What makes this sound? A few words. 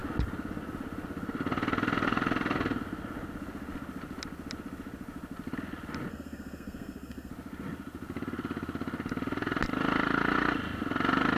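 motorcycle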